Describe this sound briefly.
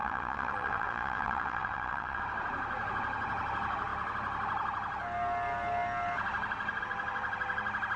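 Emergency-vehicle siren sounding continuously in a fast, rapid warble.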